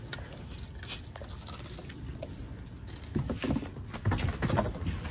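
A puppy dragging a long thin stick over concrete paving slabs: soft scrapes and taps of the stick on the stone, with the patter of small paws. It grows busier and louder for a moment about three and a half seconds in.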